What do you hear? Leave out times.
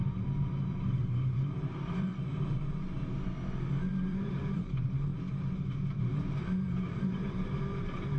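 Rally car's engine running hard under load, heard from inside the stripped, roll-caged cabin, its note staying fairly even.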